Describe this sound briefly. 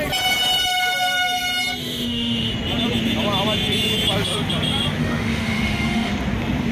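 A vehicle horn sounding in two long, steady blasts.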